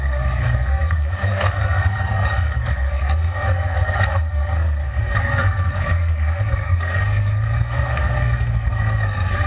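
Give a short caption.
Side-by-side UTV engine running under way, heard from inside the cab: a loud low drone that shifts up and down in pitch a few times as the throttle changes.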